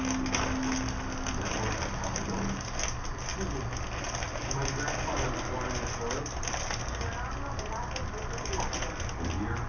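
Packaging rustling and crinkling as a package is handled and opened by hand: a steady run of small crackles.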